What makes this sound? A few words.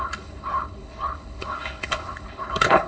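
bird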